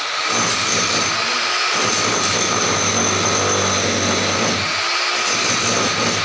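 A motor running steadily: a constant rushing noise with a fixed high whine over a low hum, the hum strongest in the middle.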